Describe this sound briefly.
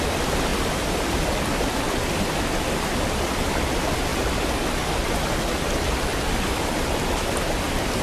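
Steady, even rush of running water from a small waterfall and stream, mixed with falling rain.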